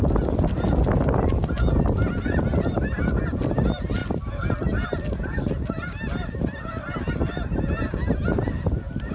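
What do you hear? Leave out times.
A flock of snow geese calling, many high yelping honks overlapping.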